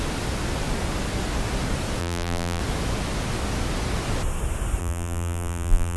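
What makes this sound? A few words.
pink noise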